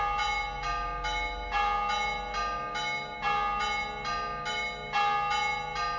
Kos, Greece, morning at the church
every morning aproximatelly at 7:00 we hear the church bells ringing